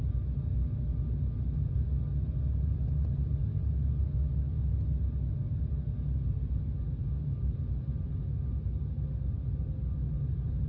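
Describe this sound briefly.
Cabin noise of an Embraer E170 airliner in flight, heard from a window seat over the wing. Its twin turbofan engines and the rushing air make a steady, even low rumble, with faint steady engine tones above it.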